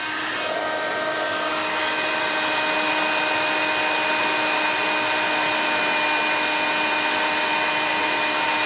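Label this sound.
heat gun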